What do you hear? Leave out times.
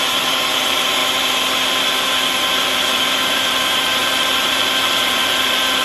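A vacuum runs steadily, a constant whine over a rushing hiss, with its hose nozzle pressed into the entrance hole of a hornet nest to suck out the hornets.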